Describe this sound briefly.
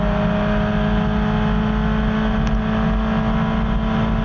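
Subaru rally car's engine at full throttle on a gravel stage, heard from inside the car.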